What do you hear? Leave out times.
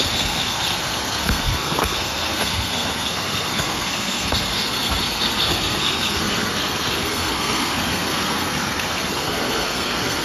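Steady rush of flowing water from the stream and waterfall.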